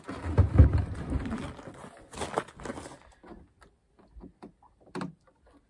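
A heavy wheeled portable power station being turned around on a pickup truck's bed liner. There is a low scraping rumble for the first few seconds, then a few light knocks and clicks as it is handled.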